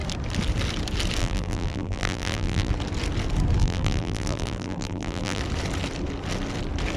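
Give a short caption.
Resealable plastic bag crinkling and rustling as hands rummage through it, a dense irregular crackle that lasts throughout, over a low steady rumble.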